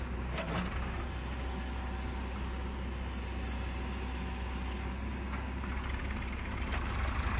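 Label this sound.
backhoe loader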